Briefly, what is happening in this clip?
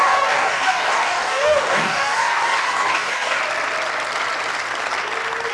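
Church congregation applauding, with a few voices calling out over the clapping.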